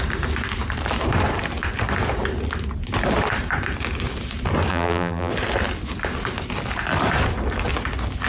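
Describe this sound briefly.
Hands squeezing and crumbling powdery reformed gym chalk in a bowl: soft, uneven crunching and crumbling.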